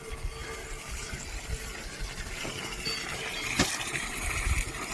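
Water pouring from a metal tap into a wooden log trough, a steady splashing that grows louder about halfway through. A single brief knock about three seconds in.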